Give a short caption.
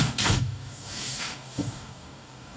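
Hand-operated bending jig forming a flat steel bar into a ring: irregular metallic clicks, knocks and scraping as the bar is worked and handled.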